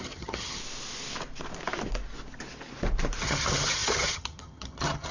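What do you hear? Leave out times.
Paper crinkling and cardboard box handling: parcels set down, flaps and packing torn open.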